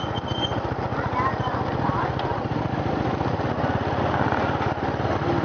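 Small motorbike engine running steadily at low speed, a fast even putter heard from the rider's seat.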